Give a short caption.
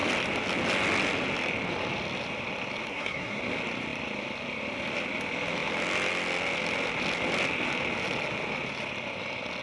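KTM 690 Enduro R single-cylinder motorcycle engine running at low trail speed, heard from the rider's own bike under a steady rushing hiss, with scattered knocks and rattles from the rough dirt track.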